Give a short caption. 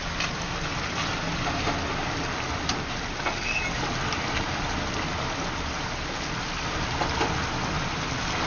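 A vehicle driving over rough ground.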